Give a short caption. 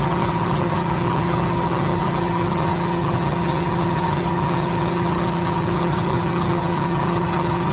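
Detroit Diesel 3-71 three-cylinder two-stroke diesel power unit running at a steady speed, with no change in pitch.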